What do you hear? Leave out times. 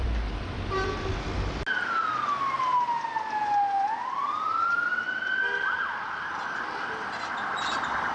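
Siren of a police van: one slow sweep down and back up.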